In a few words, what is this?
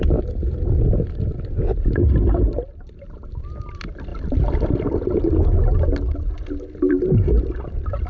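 water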